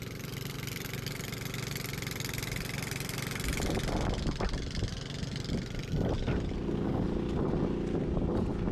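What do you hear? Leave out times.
A motor engine running steadily at a constant pitch.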